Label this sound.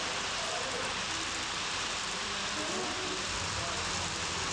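ambience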